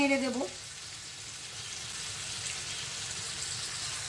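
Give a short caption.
Long beans and tomato pieces sizzling in oil in an uncovered frying pan on a high flame.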